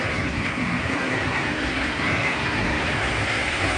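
Heavy rain pouring onto a flooded road, a steady hiss. A car's tyres swish through the standing water, the sound growing a little louder near the end.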